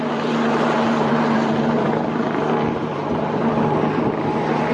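Helicopter hovering just above the ground as it comes in to land, its turbine engine and rotor running steadily. A constant low hum sits over a loud, even rush.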